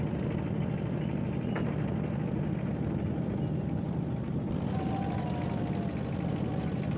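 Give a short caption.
A boat engine running steadily at a constant speed, heard from on board the boat.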